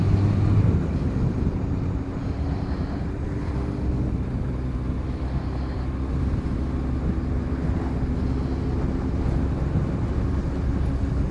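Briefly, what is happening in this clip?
Motorcycle engine running under way, heard from the rider's seat.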